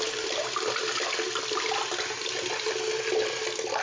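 Bathroom faucet running a thin stream into a ceramic sink, with a washcloth being wetted under it; a steady rush of water.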